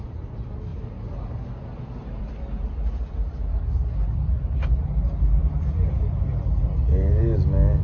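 Low rumble of outdoor city noise, growing louder from about two and a half seconds in. A short click comes about four and a half seconds in, and a voice is briefly heard near the end.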